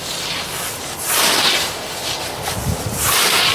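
Hand-built scythe cutting through thick, lush grass: two long swishing strokes about two seconds apart, each swelling and fading as the blade sweeps through.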